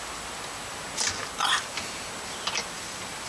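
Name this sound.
ratchet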